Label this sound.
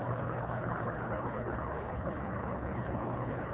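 truck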